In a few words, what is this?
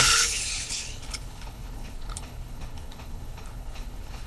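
electric screwdriver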